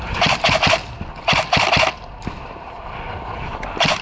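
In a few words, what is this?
airsoft gun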